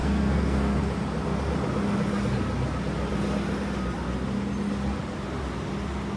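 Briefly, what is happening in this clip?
Road traffic on a wet road.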